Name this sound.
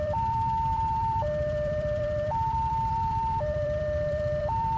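siren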